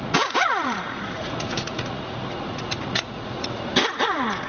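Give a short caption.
Power driver backing out the bolts that join the two halves of a magnetic particle brake: three short runs, each starting with a sharp knock and ending with the motor's whine falling in pitch as it spins down, over steady background noise.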